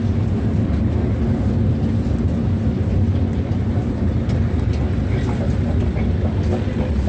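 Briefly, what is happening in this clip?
Escalator running.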